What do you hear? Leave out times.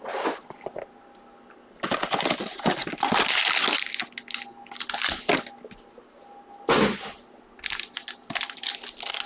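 Foil-wrapped Select Draft Picks football card packs being handled and torn open: bursts of crinkling and tearing wrapper.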